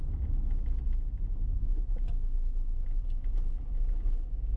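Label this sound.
vehicle interior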